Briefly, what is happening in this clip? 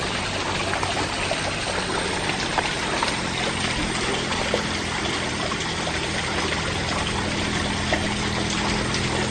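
Steady rush of flowing water, unchanging throughout.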